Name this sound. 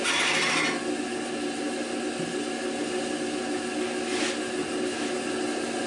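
drill press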